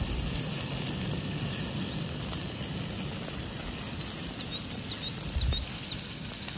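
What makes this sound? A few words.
frying pan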